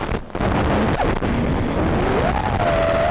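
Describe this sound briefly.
FPV freestyle quadcopter's brushless motors whining under heavy hiss, the pitch climbing and falling as the throttle changes.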